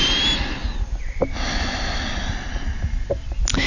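A woman taking a slow deep breath to demonstrate it: a short breathy intake with a faint whistle at the start, then a longer soft breath out from about one and a half seconds in.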